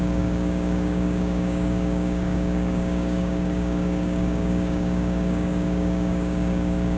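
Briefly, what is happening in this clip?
Steady electrical hum made of several unchanging tones over a low background hiss, with no speech.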